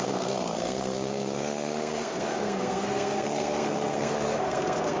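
Chainsaw engine running and revving, its pitch dipping and rising several times.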